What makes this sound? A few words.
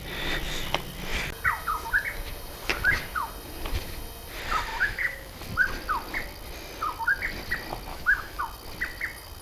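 animal call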